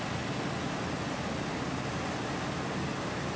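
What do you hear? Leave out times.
Steady outdoor rumble and hiss with a low hum, as of a car idling in a wet parking lot.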